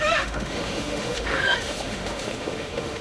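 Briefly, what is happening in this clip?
Wooden spoon stirring green peppercorns into a thick palm-sugar sauce in a steel pot, in short scraping, sloshing strokes.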